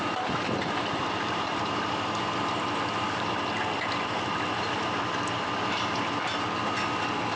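Gasoline pouring steadily from a metal fuel can into a car's fuel filler, with a couple of faint knocks of the can against the filler.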